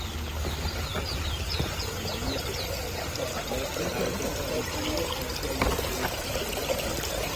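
Running water trickling and splashing steadily.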